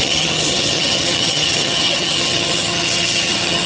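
Single-engine turboprop utility plane running on the ground as it taxis on a dirt strip: a steady engine and propeller noise with a high whine over a low hum, holding one level.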